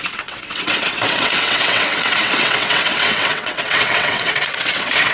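A bag of small plastic Lego pieces being poured out and clattering onto a tabletop: a dense, continuous patter of sharp clicks.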